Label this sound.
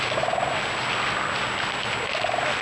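wild turkey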